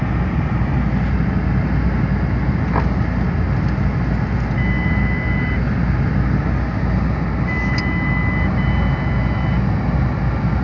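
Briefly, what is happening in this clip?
Thick freezing-rain glaze on a car side window cracking and crackling as a snow brush presses and knocks on the glass from inside.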